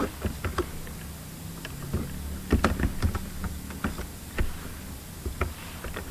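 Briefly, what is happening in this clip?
Computer keyboard being typed on: irregular, quick keystrokes, some in short runs, over a faint low hum.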